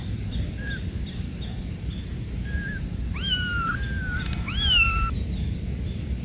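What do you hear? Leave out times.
Young kittens mewing for their mother.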